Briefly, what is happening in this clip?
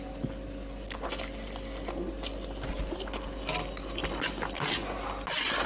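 Metal spoon scraping and clinking on a stainless steel plate as rice is scooped up, in short irregular strokes, mixed with close-up eating sounds.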